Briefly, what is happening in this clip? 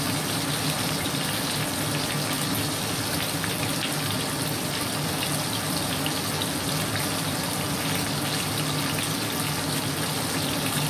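Pieces of hairtail fish frying in hot oil in a pan: a steady sizzle with small crackles scattered through it.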